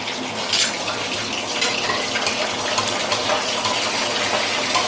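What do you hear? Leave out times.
Whole black pomfret deep-frying in hot oil in a stainless steel wok.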